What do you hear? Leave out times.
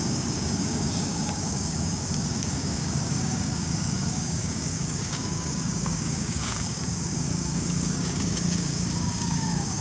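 Steady, shrill insect chorus running without a break.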